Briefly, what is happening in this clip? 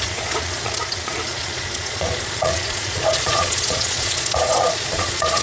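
Chopped garlic and ginger sizzling steadily in hot oil in a nonstick pot, while a wooden spatula stirs and scrapes against the pot with frequent short knocks.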